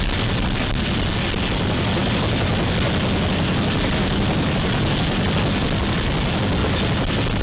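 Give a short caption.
RAF Chinook tandem-rotor helicopter running on the ground with both rotors turning: loud, steady rotor and turboshaft engine noise, with a thin high-pitched whine held steady over it.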